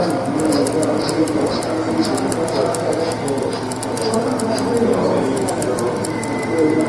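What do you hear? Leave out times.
Indistinct chatter of many voices in an exhibition hall.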